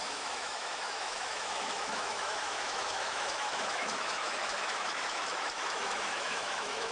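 Single-deck diesel bus driving slowly past close by, the engine sound swelling as it comes nearest about four to five seconds in, then easing as it pulls away.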